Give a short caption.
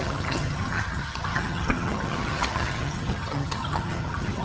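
Kayak paddle strokes in still water: the blades dipping and pulling, with water running and dripping off them in many small, quick drips and splashes.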